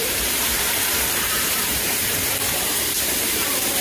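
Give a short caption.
Sliced turkey smoked sausage and bell peppers sizzling steadily in a frying pan on the stove.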